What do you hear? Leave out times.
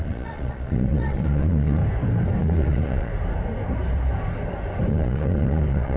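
A moving passenger train rumbling along the track, heard from on board.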